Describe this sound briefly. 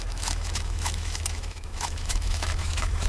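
Plastic bags rustling and crinkling, with many scattered small clicks and knocks over a low steady rumble.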